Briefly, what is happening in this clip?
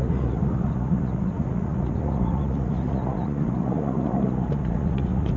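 Outdoor riverbank ambience: a steady low hum with slow swelling rumbles, and a few brief clicks and rattles.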